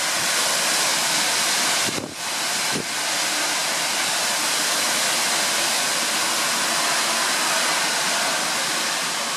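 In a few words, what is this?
wind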